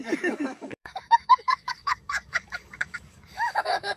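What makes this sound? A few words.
child laughing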